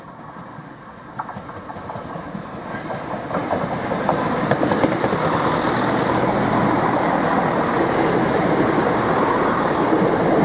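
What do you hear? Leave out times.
Two coupled Class 170 Turbostar diesel multiple units passing through the station.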